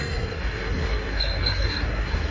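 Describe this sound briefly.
Outdoor garden ambience.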